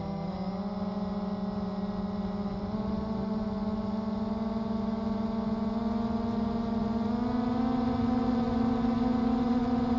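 Blade 350 QX quadcopter's four electric motors and propellers droning, heard from the camera mounted on the craft. The pitch steps up a few times and the sound grows slowly louder as it climbs.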